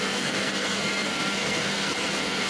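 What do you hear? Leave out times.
Steady cabin noise inside a Boeing 777-200ER taxiing after landing: idling jet engines and cabin air conditioning make a constant hum with a few steady whining tones.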